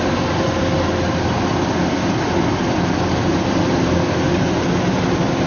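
Kubota DC-105X rice combine harvester running steadily under load, its diesel engine and threshing mechanism working as it cuts rice and throws out straw. A loud, even machine drone with a steady hum.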